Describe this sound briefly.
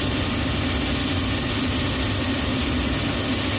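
Cobbler's finishing machine running steadily, a hum under a loud rushing whir, as the leather heel of a resoled shoe is pressed to its spinning wheel to set the heel's pitch.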